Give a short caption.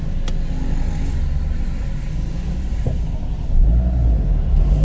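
Steady low rumble of a car being driven through city traffic, engine and tyre noise.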